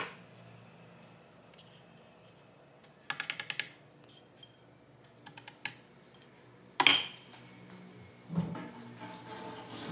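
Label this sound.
sponge scrubbing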